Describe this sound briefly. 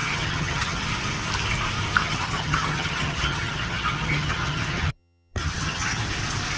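Rice and water boiling in a pot on the stove: a steady bubbling hiss, broken by three short gaps of total silence.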